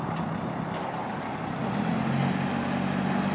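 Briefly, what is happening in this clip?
Kubota MX5000 compact tractor's diesel engine running.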